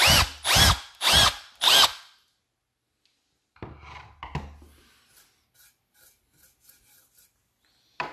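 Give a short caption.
Milwaukee cordless drill boring a 5/16-inch pilot hole into wood, run in short trigger pulses. A string of quick bursts comes first.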